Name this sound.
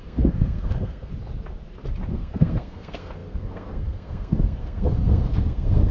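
wind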